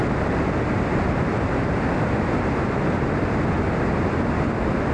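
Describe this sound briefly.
Water pouring over a dam spillway and churning below it: a loud, unbroken rush of white water.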